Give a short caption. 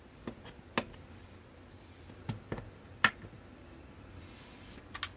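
Hard plastic LEGO Technic parts clicking and knocking as pins are pressed into beams and pieces are set down on a tabletop.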